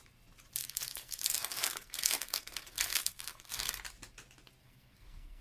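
The plastic wrapper of a Panini Prizm multi-pack of trading cards is torn open and crinkled by hand, in a cluster of crackling rustles from about half a second in until about three and a half seconds in.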